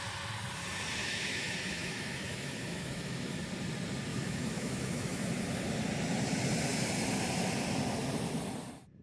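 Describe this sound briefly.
Military jet engines running on an airfield ramp.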